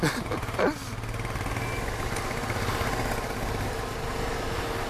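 Motorcycle engine running steadily as the bike rides along the road.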